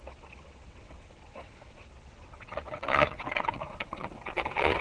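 A paper takeout bag crinkling and rustling as it is handled, in two bursts: one about three seconds in and a shorter one near the end.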